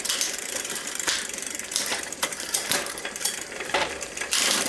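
Mongoose bicycle's drivetrain turning: the chain runs over the rear freewheel cogs and derailleurs with irregular clicking and ticking, and a longer rasping stretch near the end. In the high gears the chain rubs on the front derailleur, which the mechanic could not adjust out.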